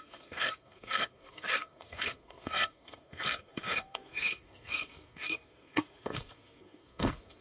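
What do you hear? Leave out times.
Insects, crickets or cicadas, keep up a steady high-pitched drone.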